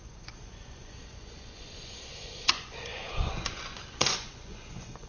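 Small metal lockpicking tools and a key being handled by hand: a sharp click about halfway through, then a rustle with a dull bump, and a louder cluster of clicks shortly after.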